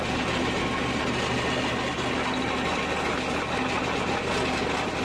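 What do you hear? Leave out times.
Small belt-driven stone jaw crusher running steadily, crushing rocks in its jaws down to gravel with a dense, rapid rattling clatter over a steady drone.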